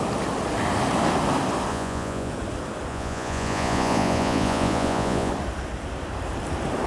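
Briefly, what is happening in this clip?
Surf of the Sea of Azov breaking and washing up a sand-and-shell beach.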